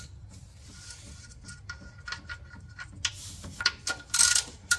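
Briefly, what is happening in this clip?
Scattered clicks and knocks of tools and car parts being handled, with a steady low hum and a faint high tone underneath.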